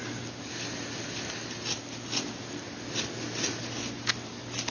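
Scissors cutting through a folded ribbed cotton newborn hat: a series of faint, sharp snips, more frequent after about two seconds.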